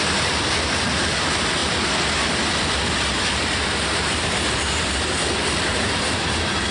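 Freight train of covered hopper cars rolling past: a steady low rumble with the rattle of wheels on the rails.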